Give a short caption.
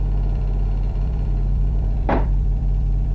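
Steady low hum and hiss of an old film soundtrack, broken by three sharp clicks.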